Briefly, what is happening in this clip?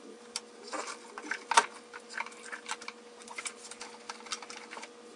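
Irregular light clicks and taps of hands handling wires and parts in a car's engine bay, with the engine not running.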